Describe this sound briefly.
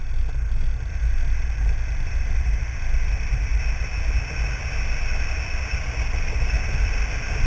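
Pickup truck driving on a dirt road, heard from a camera mounted outside on the side mirror: a steady deep rumble of wind buffeting the microphone over the sound of the moving truck.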